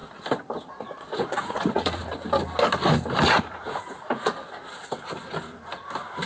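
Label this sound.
goat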